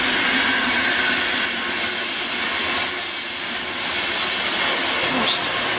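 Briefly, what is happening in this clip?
Intercity passenger coaches rolling past on jointed yard track, wheels squealing in several thin high tones over the rolling noise.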